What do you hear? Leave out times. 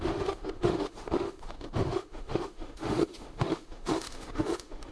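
Close-miked crunching and chewing of frozen food chunks.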